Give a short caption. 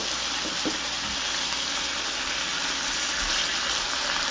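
Pork meatballs and bok choy stems sizzling steadily in a hot frying pan, with freshly poured barbecue-soy sauce cooking in, while a spatula stirs them.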